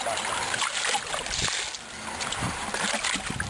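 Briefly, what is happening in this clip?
Shallow muddy water sloshing and splashing irregularly around a woven basket being held and worked in it, with wind buffeting the microphone.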